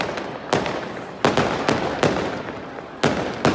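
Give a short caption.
Aerial fireworks display: about ten sharp shell bursts in quick succession, each trailing off in echo.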